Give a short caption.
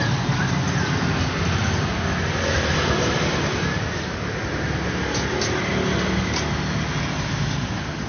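Steady low background rumble, with a few faint clicks and taps.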